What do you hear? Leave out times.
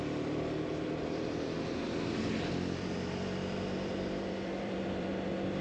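Motorcycle engine heard from the rider's seat while riding.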